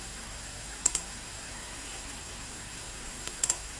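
Two computer mouse clicks, each a quick double tick of press and release: one about a second in, the second near the end, choosing an address suggestion and then pressing a button.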